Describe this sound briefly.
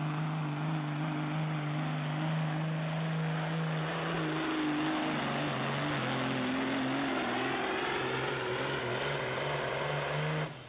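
Diesel semi truck engine under full throttle, pulling a weight-transfer sled down a dirt track.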